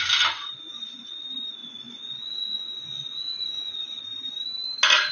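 A steady, thin, high-pitched whistle that wavers slightly in pitch. Stainless-steel idli plates clatter against each other at the start and again near the end.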